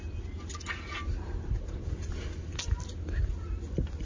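A few scattered light metallic clinks and knocks from a metal pan and loose brick rubble being handled, over a steady low rumble.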